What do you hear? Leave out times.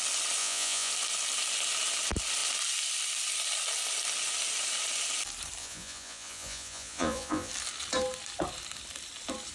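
Sliced garlic frying in olive oil in a stainless steel saucepan. A few clinks as the slices drop in.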